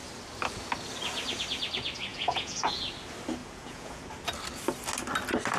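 Orgonite pieces and metal tubes being handled in a cardboard box: scattered clicks and knocks, with a cluster of the loudest knocks about five seconds in. A bird trills a fast run of high notes from about one to three seconds in, ending in a short falling flourish.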